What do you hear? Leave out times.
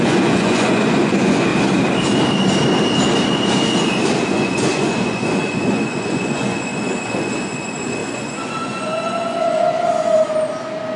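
R160 subway train pulling into the station and braking to a stop. The wheel rumble swells as it arrives, with rapid rail-joint clatter.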